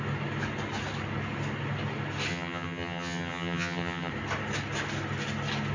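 Room tone: a steady low hum with faint, scattered light clicks and taps.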